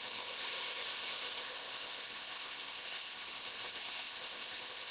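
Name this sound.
cordless drill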